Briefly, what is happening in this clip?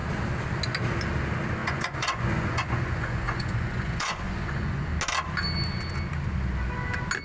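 Metal hand tools clicking and clinking against metal during engine-bay work, with quick runs of clicks, over a steady low rumble of vehicles.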